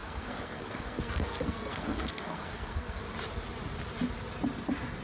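Honeybees humming steadily in an open hive, with a few light knocks scattered through.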